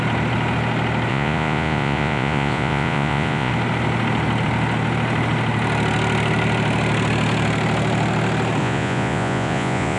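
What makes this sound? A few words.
tractor thresher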